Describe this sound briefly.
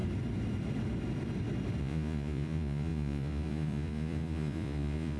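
Cabin noise inside a Boeing 737-800 on approach: a steady roar of airflow and its CFM56 engines.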